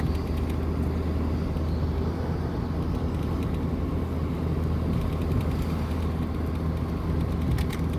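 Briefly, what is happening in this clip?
Engine and road noise heard from inside a vehicle's cabin while driving at town speed: a steady low drone with tyre rumble.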